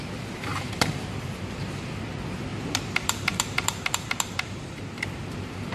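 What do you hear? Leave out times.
Sharp plastic clicks and rattles as a handheld security-tag remover gun and a plastic security tag are handled.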